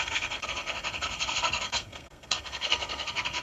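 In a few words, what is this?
wood scraping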